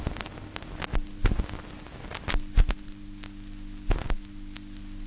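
Outro soundtrack: pairs of sharp clicks, one pair about every second and a half, in a slow heartbeat-like rhythm over a low steady hum.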